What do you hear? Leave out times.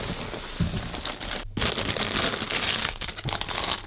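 Plastic snack packets crinkling and rustling as they are handled and rummaged through in a bag.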